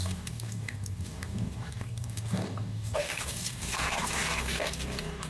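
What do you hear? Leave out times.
Hands rubbing, squeezing and lifting pieces of python skin in a steel bowl of water, with irregular splashes and drips as the skin is washed after its scales have been scraped off.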